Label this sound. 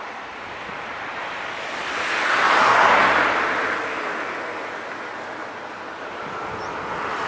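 road traffic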